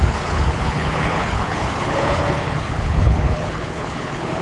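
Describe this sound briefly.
Heavy KAMAZ diesel trucks of a convoy driving slowly past at close range, their engines running with a steady low noise.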